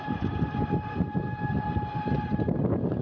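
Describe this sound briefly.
Running noise of a moving vehicle heard from on board: a rough, uneven rumble with a steady high-pitched whine held throughout.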